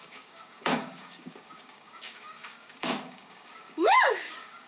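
Axe blade striking a log on a chopping block: two sharp chops about two seconds apart split the log. Near the end comes a short pitched cry that rises and falls.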